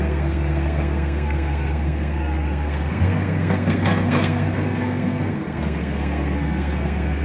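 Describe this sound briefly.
Excavator diesel engine running steadily while its hydraulics hold a heavy cast concrete panel on the lifting chain.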